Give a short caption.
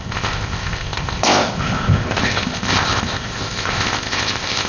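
Plastic mailer envelope crinkling and tearing as it is slit with a knife and pulled open.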